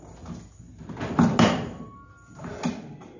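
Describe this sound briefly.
Irregular clicks, rattles and knocks of armored (MC/BX) cable and wires being handled and worked at a metal junction box.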